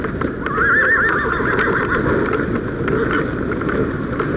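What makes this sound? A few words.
horse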